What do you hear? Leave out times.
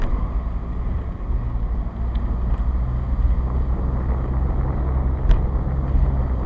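Vehicle engine running as it drives along a road, a low steady hum that shifts in pitch a few times, with road and wind noise and a couple of sharp knocks from bumps.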